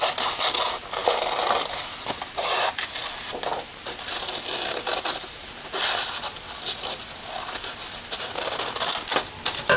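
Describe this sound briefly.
Scissors cutting through folded paper: a run of faint, irregular snips and paper rustles.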